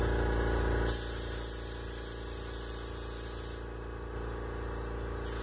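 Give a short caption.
Air-powered spray gun hissing as it sprays base coat onto a motorcycle rear fender, on and off in stretches with each trigger pull. A steady machine drone runs underneath.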